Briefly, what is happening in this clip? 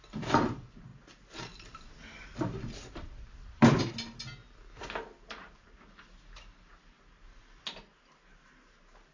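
Metal knocks and clinks of tools and shims being handled while a lathe cutting tool is shimmed and clamped in its holder.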